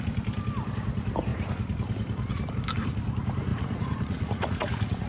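An engine running steadily with a low, even throb, with two short clicks near the end.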